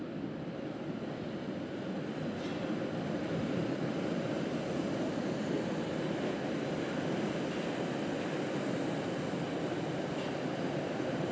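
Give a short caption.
Sinergiya-2 metro train running through a station without stopping.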